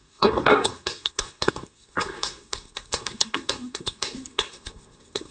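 Hands patting and rubbing a ball of damp clay, an irregular run of sharp little taps with a short rubbing swish about half a second in.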